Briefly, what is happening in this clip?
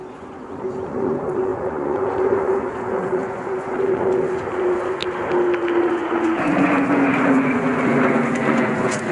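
An aircraft flying low overhead: its steady engine tone grows louder as it approaches.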